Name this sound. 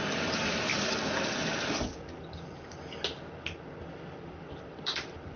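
water tap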